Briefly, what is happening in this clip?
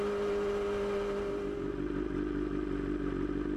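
BMW S1000XR's inline-four engine running on the road.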